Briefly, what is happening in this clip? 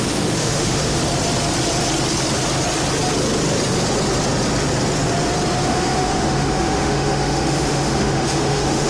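Go-kart engine running loud and close at high revs as the kart is driven round the track, over a heavy rush of noise.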